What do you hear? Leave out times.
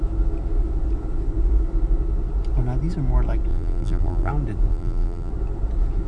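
Steady low rumble of an Amtrak passenger train car rolling along the track, heard inside the car, with a constant hum, scattered clicks and rattles, and faint voices of passengers.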